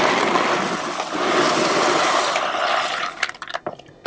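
Small gravel poured from a bowl into a filter compartment, spilling onto a bed of charcoal with a steady rushing hiss for about three seconds, then a few last stones clicking down. The gravel is layered on top to keep the charcoal down.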